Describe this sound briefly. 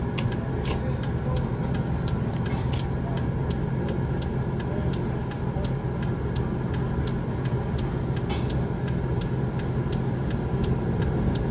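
Car wash tunnel machinery heard from inside a car.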